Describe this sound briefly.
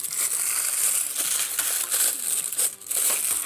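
Thin plastic bag and cardboard packaging crinkling and rustling as an action figure is pulled out of its box, a continuous crinkle of many small crackles.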